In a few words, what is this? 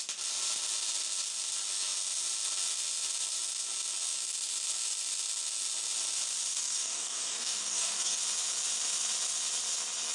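welder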